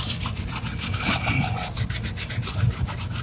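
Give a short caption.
Super-fine steel wool rubbed back and forth over the bare aluminum face of a cylinder head, scrubbing off carbon and old gasket residue: a faint scratchy hiss in uneven strokes.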